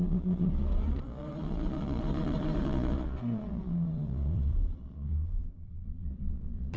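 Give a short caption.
Turbocharged LS-VTEC engine of a 1995 Honda Civic hatchback revving hard under acceleration. Its pitch climbs and drops back several times.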